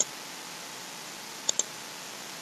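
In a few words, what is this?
computer mouse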